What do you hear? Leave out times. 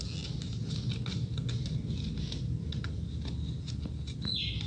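Fingers picking and scratching at corn kernels and grit lodged in the crack between a concrete wall and floor tiles, making many small clicks and scrapes.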